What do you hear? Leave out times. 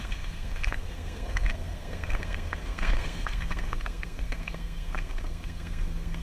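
Footsteps and handling knocks from a handheld camera carried along a walking path, as a string of short irregular clicks, over a steady low rumble.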